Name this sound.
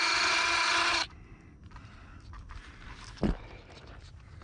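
electric motor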